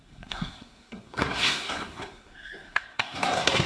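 Door being opened and walked through, with several knocks and clicks and a brief squeak.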